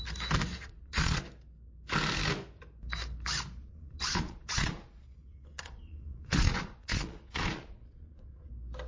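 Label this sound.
drill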